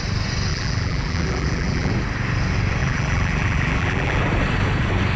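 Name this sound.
RC airplane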